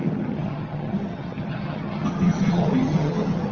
Sound effects > Human sounds and actions
#05:07 Segundo gol del Valencia (Hugo Duro; minuto 51 de partido) #08:14 Tercer gol del Valencia (Hugo Duro; minuto 53 de partido) #11:32 Cuarto gol del Valencia (Diego López; minuto 56 de partido) Second half of the match played by Valencia C.F. in Mestalla Stadium. It was a post Dana match, against Betis. Valencia won 4 to 2. Recorded using the Sony PCM M10 internal mics in Low Gain setting. With gain between 2 and 3. I still had to tweak the hottest parts with Izotope RX 11. ····················································· Segunda parte del partido del Valencia C.F. en el Mestalla. Partido post DANA, contra el Betis. Ganó el Valencia 4 a 2. Grabado con los micros internos de la Sony PCM M10 en configuración LOW Gain. Con la rosca entre el 2 y 3. Aún así he tenido que de clipar algún momento con el Izotope RX 11. Exportado en Protools a 16bits para poder subirlo aquí (limita a 1GB).